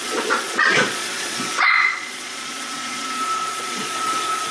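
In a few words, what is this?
dog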